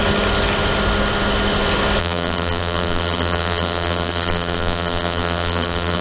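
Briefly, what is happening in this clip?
Steady electrical mains hum, a constant buzzy stack of tones that does not change.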